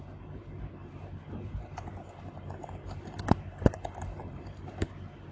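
Typing on a computer keyboard: scattered light key clicks, with a few sharper clicks between about three and four and a half seconds in, over a steady low hum.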